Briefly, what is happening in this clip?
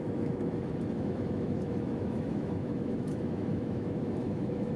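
Steady cabin noise inside an airliner: the rush and drone of the jet engines and airflow.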